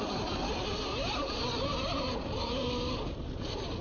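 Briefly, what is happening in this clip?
Cake Kalk OR electric motocross bike ridden flat out on a forest trail: the electric motor whine rises and falls with the throttle over a heavy rumble of wind and rough ground.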